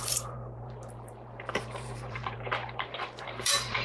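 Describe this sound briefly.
Knife and fork clinking and scraping on a plate while cutting and gathering up food.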